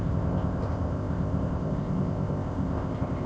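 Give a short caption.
Steady low rumble of outdoor ambience, like distant traffic.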